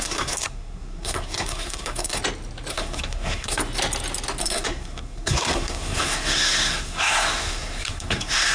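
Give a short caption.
A bunch of keys jangling and clicking in a row of door locks as they are unlocked one after another: a long run of short metallic clicks and rattles.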